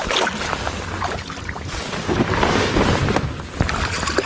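Water splashing and lapping beside a kayak, with wind buffeting the microphone.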